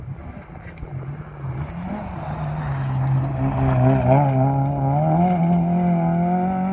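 Rally car engine coming closer, passing through a gravel corner and pulling away. Its note wavers as it goes through the corner, then rises steadily as the car accelerates out.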